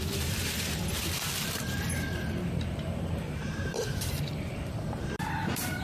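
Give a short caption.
Whole eggs being set by hand into an aluminium pot of water and potato pieces, with a few sharp knocks of egg or hand against the metal pot. Birds call a few times in the background.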